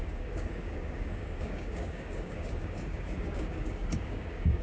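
Steel tailor's shears snipping through cloth along a folded strip, heard as a few faint clicks over a steady low background rumble. A short thump comes near the end.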